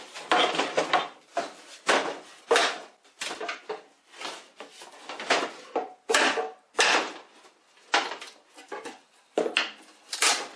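Wooden boards and offcuts knocking and clattering against each other as they are shuffled and lifted: a quick, irregular series of sharp knocks.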